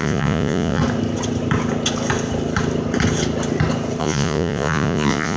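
Basketball being dribbled on a concrete driveway: irregular thumps, about two a second.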